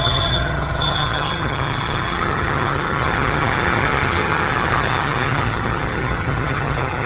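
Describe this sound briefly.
KTM 390 Duke's single-cylinder engine running steadily under light load as the motorcycle rides slowly through traffic, gently picking up speed, with road and traffic noise around it.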